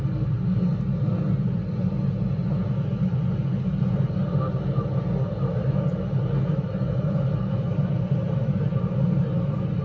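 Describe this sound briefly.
Keio Line train running through a subway tunnel, heard from inside the car: a steady low rumble of wheels and motors.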